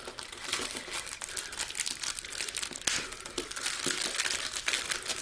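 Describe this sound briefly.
Gift-wrapping paper being torn and crumpled by hand as a present is unwrapped.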